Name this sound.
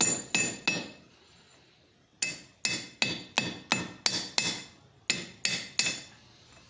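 hammer on anvil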